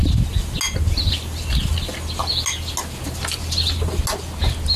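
A metal spoon clinking against a white ceramic bowl a few times while eating from it, with birds chirping in the background.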